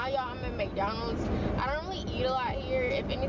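A woman talking inside a car, with the low steady hum of the car underneath.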